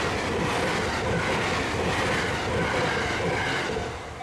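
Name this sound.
train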